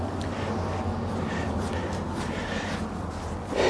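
Soft brush strokes on a horse's coat over a steady low hum, with a short breathy burst near the end.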